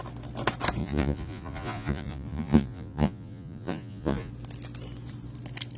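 Hands handling a cardboard trading-card hobby box and the wrapped pack inside it, making a string of light knocks, taps and rustles, loudest in the middle, over a steady low hum.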